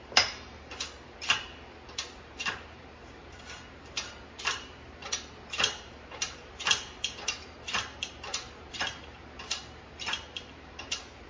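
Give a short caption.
Hydraulic bottle-jack shop press pressing a tapered roller carrier bearing onto a Dana 30 locker carrier.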